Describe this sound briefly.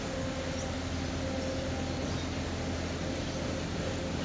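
Autec Evolution soft-cloth car wash machine running, with a steady hum from its motors and pumps.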